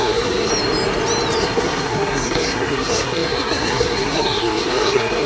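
Small birds chirping in short, quick calls that slide up and down in pitch, over a steady low drone.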